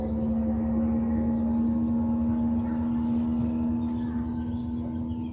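A steady low-pitched hum with a few overtones, holding level throughout, over a low rumble. Birds chirp faintly above it.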